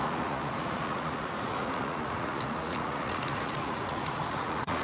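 Steady rushing background noise that starts and stops abruptly, with a few faint light ticks about halfway through.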